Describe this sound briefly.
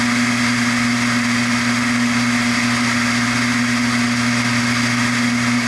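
Light aircraft's piston engine and propeller droning steadily in flight, with a constant low hum and wind rush over the outside-mounted camera.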